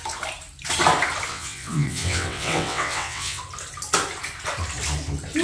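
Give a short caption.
Shallow bathwater sloshing and splashing in a bathtub as a wet cloth scrubs a hairless cat standing in it.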